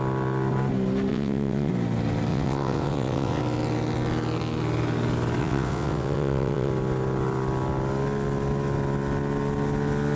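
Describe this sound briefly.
Honda Super Cub 50's single-cylinder four-stroke engine with a race muffler, heard from on board at racing speed.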